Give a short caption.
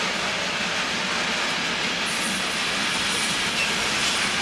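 A container freight train hauled by an electric locomotive rolls past close by, its wheels clattering over rail joints.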